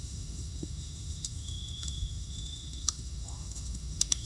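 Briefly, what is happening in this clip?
Wood campfire burning quietly.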